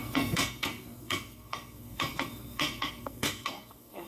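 Metal spoon scraping and clinking against a stainless steel pan while stirring a dry, crumbly flour-and-oil roux, in repeated sharp, uneven clinks about three a second.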